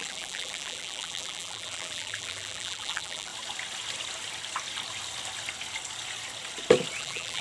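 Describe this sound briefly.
Water trickling steadily from the open end of a PVC pipe.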